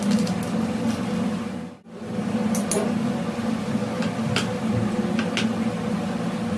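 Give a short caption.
Seasoning shaken from a paper sachet onto noodles.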